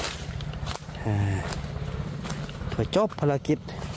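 A man's voice speaking two short phrases over a steady low rumble, with a brief rush of noise at the very start.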